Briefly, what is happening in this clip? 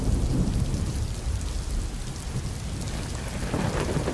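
A loud, steady rumbling wash of noise, heaviest at the low end.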